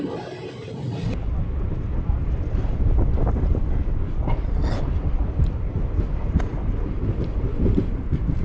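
Wind buffeting the microphone over the low rumble of a moving passenger train, with scattered light clicks; it starts abruptly about half a second in.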